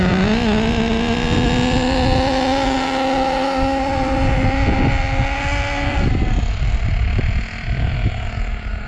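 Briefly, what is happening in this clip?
O.S. nitro two-stroke glow engine in an RC buggy, running in its break-in at part throttle and buzzing at a fairly steady pitch.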